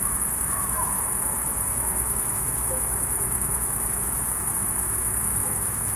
Soundscapes > Nature
The sounds of crickets, distant road, wind and dogs. Gear: - Tascam DR100 Mk3 - Rode NT4